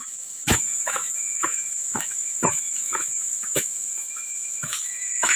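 Forest insects calling in one steady high-pitched drone, over scuffing footsteps on a dirt path strewn with dry leaves: a burst of scrambling at the start, then steps about twice a second.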